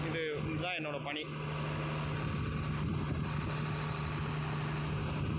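Engine of a truck-mounted loader crane running steadily, with a low, even hum.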